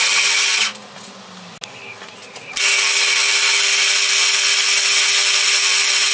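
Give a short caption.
Pillar drill running steadily while drilling holes in an aluminium plate.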